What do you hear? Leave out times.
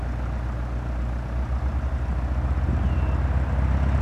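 Cessna 172S Skyhawk SP's four-cylinder Lycoming engine and propeller at full takeoff power, growing louder as the plane rolls closer down the runway.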